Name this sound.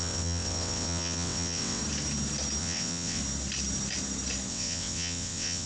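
insect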